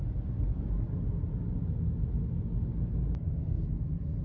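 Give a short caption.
Steady low rumble of a vehicle driving on a wet road, heard from inside the cabin: tyre and engine noise.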